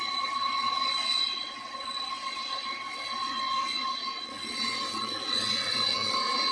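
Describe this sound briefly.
A Boeing 747-200F's four General Electric turbofans running at taxi power: a loud, steady high whine over a broad engine rumble.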